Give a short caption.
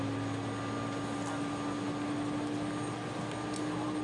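Embraer 170's General Electric CF34 turbofan engines running, heard inside the cabin, a steady whine and hum that slowly rises in pitch as the jet starts to move on the apron.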